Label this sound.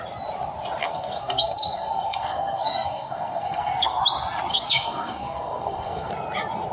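bird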